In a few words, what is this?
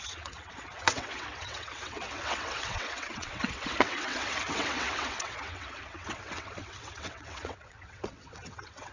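water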